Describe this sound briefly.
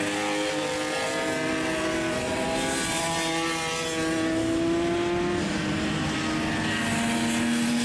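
Several racing motorcycle engines running hard as the bikes pass in a group, their notes overlapping and stepping up and down in pitch as they rev, shift gears and brake into a corner.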